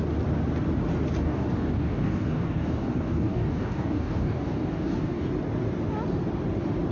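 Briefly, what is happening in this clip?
Steady low drone of a passenger airliner cabin, engine and air noise holding even throughout.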